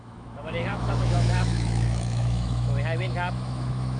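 Steady low hum of a motor vehicle engine running close by. It fades in over the first second and then holds at a loud level, with brief snatches of a voice over it.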